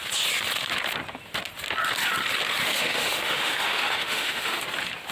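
Newspaper being handled and crumpled close by: a continuous crackling rustle of paper.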